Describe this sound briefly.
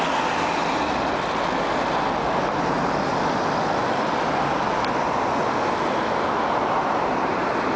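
Steady city road traffic noise of cars moving around a bicycle in mixed traffic.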